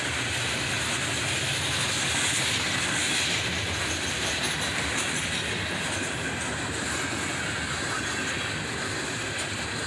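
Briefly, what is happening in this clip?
CSX coal train's open-top hopper cars rolling past close by: a steady rumble with wheels clattering over the rail joints.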